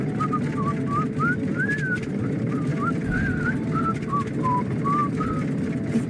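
A person whistling a tune in short notes that slide up and down, over the steady low sound of a tractor engine running.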